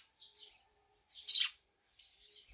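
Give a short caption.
Small wild birds chirping.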